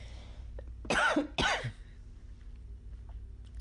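A person coughing twice in quick succession, two loud, sharp coughs about half a second apart, a second in.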